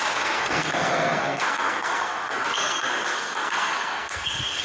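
Table tennis rally: the ball clicking back and forth off the paddles and table in a quick, steady run, about two hits a second, echoing off the hard walls of the court.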